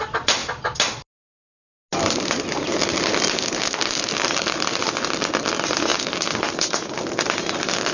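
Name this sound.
cleaver, forge fire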